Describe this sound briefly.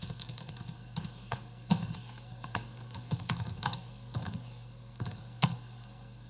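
Computer keyboard typing.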